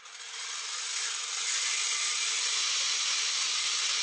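Kyosho Trail King RC snow vehicle's electric drive motors spinning both plastic tracks under remote control, a steady mechanical whir and rattle. It builds over the first second, then holds steady.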